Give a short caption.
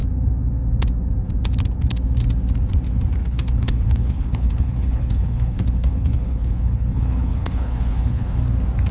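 Steady low server-room drone with a faint high whine, under irregular computer keyboard typing clicks.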